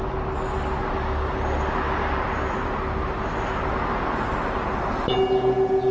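Steady rushing background noise with a faint held tone; about five seconds in, a metal singing bowl is struck once and rings on with a pulsing, wavering tone.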